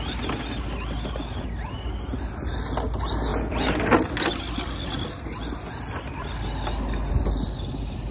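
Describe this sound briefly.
ARRMA Mojave 4S RC desert truck driving on dirt, its brushless motor and drivetrain whining as it revs up and down repeatedly.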